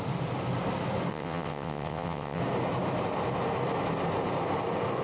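Electric train passing by, a steady rolling noise.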